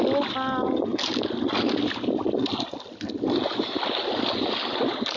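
Irregular knocks and clatter of a fishing longline being hauled in and fish unhooked over a plastic crate, over a steady wash of wind and water noise.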